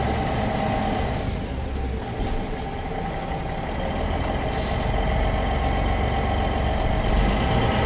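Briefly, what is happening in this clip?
MAN NG 263 articulated bus under way, its D2866 six-cylinder diesel engine running with a low rumble that slowly grows louder.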